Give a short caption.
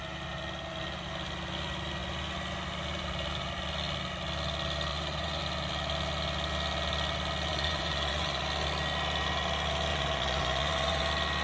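Belarus MTZ tractor diesel engine running steadily as it pulls a trailer up a gentle slope, growing louder as it comes closer.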